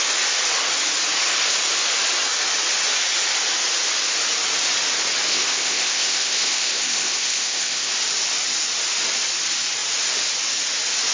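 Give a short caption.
Water spraying steadily onto a carpet being washed: a continuous, even rush with no breaks.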